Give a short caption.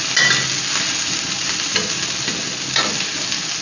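Stir-frying in a metal wok: a steady sizzle, with sharp clicks and scrapes of the spatula against the pan.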